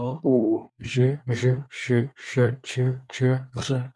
Speech > Solo speech
Me speaking the letters of the alphabet plus various other phonemes, mildly processed, mono only.